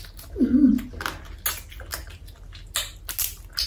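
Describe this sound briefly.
Chewing, biting and crunching while eating fried crab, a steady run of irregular crunches and sharp clicks.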